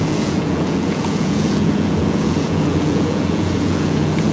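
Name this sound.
rumble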